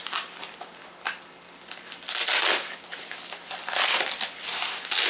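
Hands opening and handling a padded nylon soft carry case: scattered clicks and rustling, with three short rasping bursts, the loudest about two seconds in.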